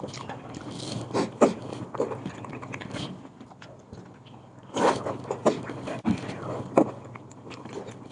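Close-up eating sounds of a man chewing and biting pieces of chicken hotpot, wet chewing with scattered clicks. Louder bursts come about a second in and around five seconds in.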